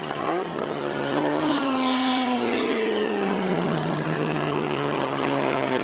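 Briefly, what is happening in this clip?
Several midget race cars' engines at racing speed, overlapping, each one's pitch falling as it passes and eases off for the turn.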